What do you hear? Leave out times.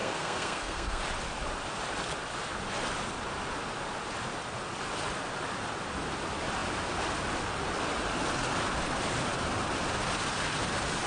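Open-ocean waves and water rushing along a sailing trimaran's hulls.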